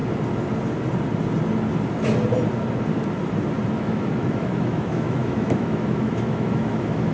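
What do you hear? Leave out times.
Steady machine drone of commercial kitchen ventilation or refrigeration, with a faint even hum. A few small clicks come from hands handling rice and fish.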